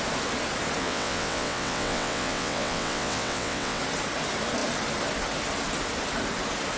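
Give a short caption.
Steady rain falling, an even hiss of many drops with small irregular swells.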